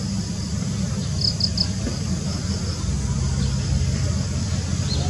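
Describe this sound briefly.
Insects trilling in a steady high drone.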